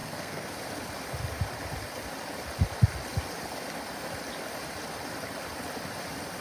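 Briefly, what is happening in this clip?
A small backyard waterfall running steadily over rocks into a pond, making an even rush of water.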